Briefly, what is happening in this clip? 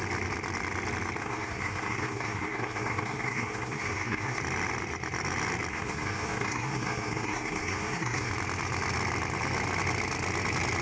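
Competition drag car's engine idling loudly and steadily.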